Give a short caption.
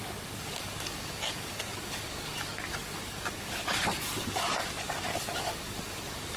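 Paper pages of a bound notebook being turned by hand: soft rustles and flicks.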